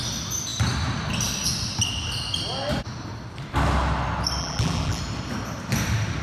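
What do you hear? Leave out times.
Basketball bouncing on a hardwood gym floor, with many short, high sneaker squeaks and players' voices calling out during play. There are scattered sharp knocks.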